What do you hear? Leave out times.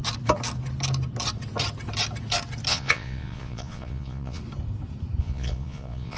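Socket ratchet clicking in quick runs as it is swung back and forth, tightening the exhaust header-pipe flange nuts on a Honda CRF110F cylinder head.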